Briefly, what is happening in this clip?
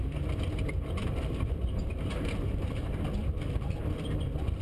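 Mitsubishi Lancer Evolution IV rally car's turbocharged 2.0-litre four-cylinder engine running hard, heard inside the cabin, with gravel and stones rattling against the underside as it drives flat out on a loose gravel stage.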